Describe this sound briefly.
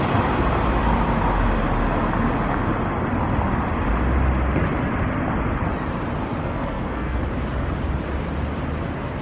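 A JR East 185-series electric express train running along the Tokaido Line, a steady rumble of wheels on rail that dips briefly and swells again.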